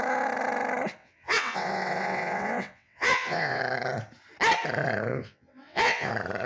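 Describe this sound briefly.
Staffordshire bull terrier "talking".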